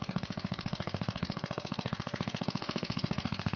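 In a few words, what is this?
small engine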